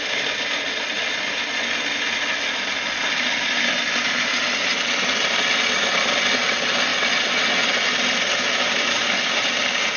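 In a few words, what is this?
grain mill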